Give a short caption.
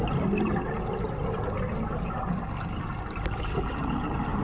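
Underwater bubbling of a compressor diver's exhaled air, breathing off a surface-fed hose.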